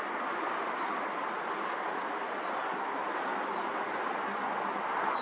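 Steady jet engine noise from a Boeing 737-700's CFM56 turbofans as the airliner rolls along the runway at speed.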